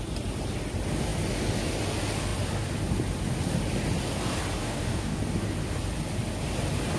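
Wind buffeting the microphone over a steady rush of water past a moving boat.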